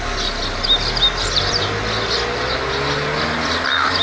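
Birds chirping repeatedly over the low, steady rumble of a passing car, whose engine note slides slowly in pitch about halfway through.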